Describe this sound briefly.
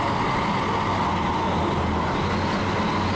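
Inside the cabin of a moving Hong Kong MTR Tung Chung Line K-Train: the steady running noise of the train at speed on the track, a continuous rumble and rush, with a faint thin high whine over it.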